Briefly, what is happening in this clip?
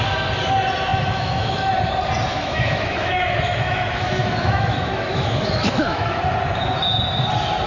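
Basketball game in a large gymnasium: a ball bouncing on the hardwood floor, with players' and spectators' voices echoing throughout.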